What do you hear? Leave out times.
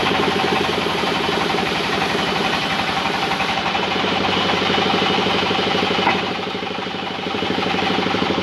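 Large belt-driven band sawmill running steadily as a log slab is fed through it.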